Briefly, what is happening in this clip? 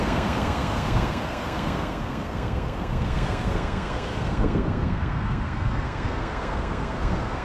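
Wind buffeting the bare microphone of a handlebar-mounted GoPro HERO10 on a moving bicycle, with the rush of large storm waves breaking on the shore.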